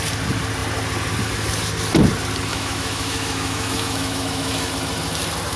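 Pickup truck engine idling with a steady hum, and a single sharp thump about two seconds in.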